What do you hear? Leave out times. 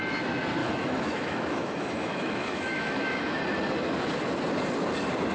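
Intermodal freight train cars rolling past close by: a steady rumble of steel wheels on rail.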